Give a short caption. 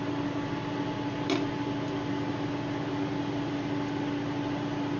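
Steady hum of a kitchen appliance running, with one low tone standing out above a fainter buzz.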